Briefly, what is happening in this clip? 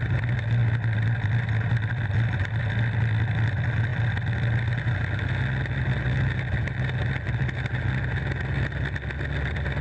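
Superkart's two-stroke engine running at steady low revs at pit-lane speed, its note holding almost level, with wind and spray noise over it.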